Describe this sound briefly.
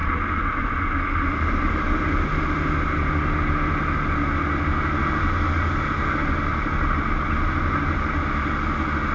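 Peterbilt truck's diesel engine running steadily as it drives, with road noise.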